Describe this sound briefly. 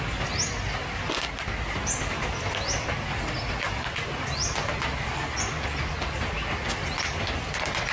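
Outdoor background: a steady low rumble.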